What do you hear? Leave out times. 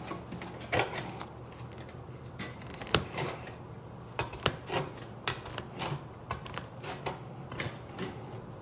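Hand tin snips cutting through the rusty sheet-steel edge of a motorcycle seat pan.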